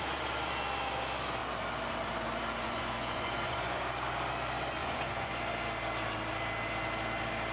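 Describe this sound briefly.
Kubota tractor's diesel engine working steadily under load as its winged Arctic poly plow pushes a large pile of wet, heavy snow, the engine note shifting a couple of times along the way.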